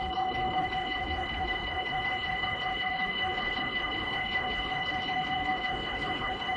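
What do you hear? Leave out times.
Dutch railroad crossing bell ringing in rapid, even strokes while the crossing is closed, barriers down and red lights flashing.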